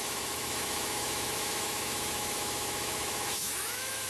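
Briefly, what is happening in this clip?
Air-powered random orbital sander running with an 80-grit disc against the bare metal body of a wood stove, a steady whine and hiss with the scrubbing of abrasive on metal, knocking back weld grind marks.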